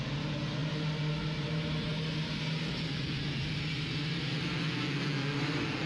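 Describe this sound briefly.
A large pack of enduro dirt bikes racing off together, many engines running hard at once in a dense, steady drone. It starts abruptly a moment in.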